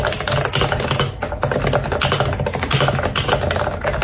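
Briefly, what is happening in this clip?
Steady fast typing on a Yui660c CB v2 keyboard with stock 45g Topre switches and stock PBT keycaps.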